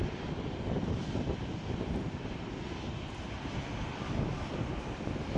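Boeing 737-800's CFM56-7B jet engines running as the airliner moves along the runway: a loud, steady rumble with a hiss on top.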